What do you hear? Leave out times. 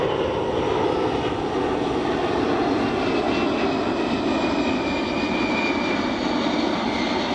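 Jet noise from the four turbofan engines of the Boeing 747 Shuttle Carrier Aircraft, carrying Space Shuttle Endeavour, as it flies low overhead: a loud, steady roar with a high whine that slides slowly down in pitch as the aircraft passes.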